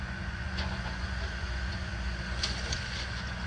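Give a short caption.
Compact excavator running steadily while it tears apart a mobile home's wood framing and siding.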